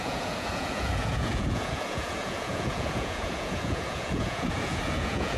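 Steady rush of water spilling over a concrete river weir, with wind buffeting the microphone in low gusts, strongest about one and a half seconds in.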